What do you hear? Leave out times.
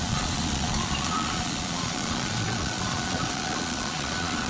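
Glass-bottle filling and aluminium screw-capping machine running with a steady mechanical hum and a thin high whine.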